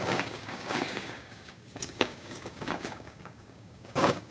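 Rustling and light clicks from cross-stitch fabric and project materials being handled and set aside, with a louder rustle about four seconds in.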